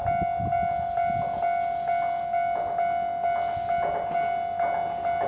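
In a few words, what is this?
level crossing, train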